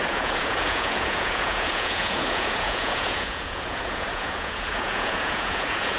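Sea waves washing onto the beach: a steady rush of surf that swells and eases, dipping a little past the middle.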